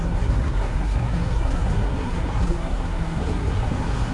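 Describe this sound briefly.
Mercedes-Benz Unimog U 406's diesel engine running steadily under way, a deep, even rumble with no change in pace, picked up by a camera mounted on the truck.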